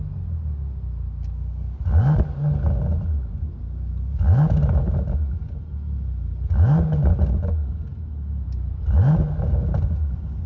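2019 Bentley Continental GT Convertible's twin-turbocharged engine idling just after start-up, heard at the exhaust tailpipes. It is revved four times with short throttle blips, about every two and a half seconds; each is a quick rising note that drops back to idle.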